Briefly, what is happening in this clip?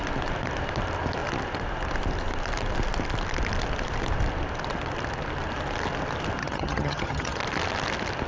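Rain falling steadily in strong wind, a patter of fine drop clicks.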